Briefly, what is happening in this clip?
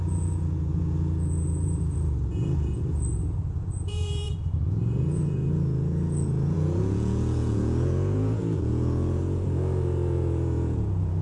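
2006 Ducati Monster 620's air-cooled L-twin engine running as the bike rides through city traffic, its pitch rising and falling several times as it accelerates and eases off.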